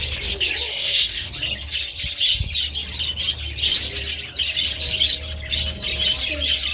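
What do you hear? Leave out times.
A flock of budgerigars chirping and chattering nonstop, many birds calling over one another.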